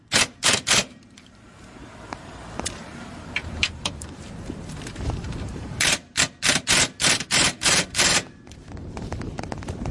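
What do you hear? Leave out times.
Half-inch impact wrench hammering in short bursts on a seized rear lower control arm bolt.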